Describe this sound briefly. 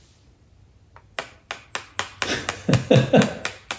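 Hands handling a plastic Easter egg and a small plastic cup on a stone countertop, with a scatter of clicks and taps.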